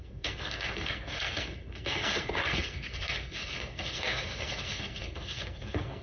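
Soft rustling and crinkling of a folded paper receipt and a card being handled and unfolded, with a couple of sharper ticks about four and six seconds in.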